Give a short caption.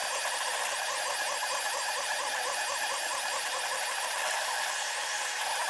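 SeeMeCNC Orion delta 3D printer's stepper motors running while printing, sped up about tenfold into a high, rapidly warbling whine over a steady hiss.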